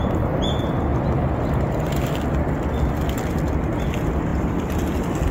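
Steady rush of water from a cascading, multi-tiered waterfall, with a bird giving a few short high calls over it, about half a second in and again near the end.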